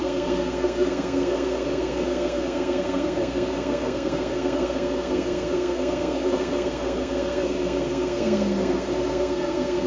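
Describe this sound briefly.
Steady machine hum with several even tones over a light hiss, unchanging throughout.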